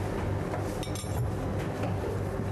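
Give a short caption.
Steady hum of kitchen equipment.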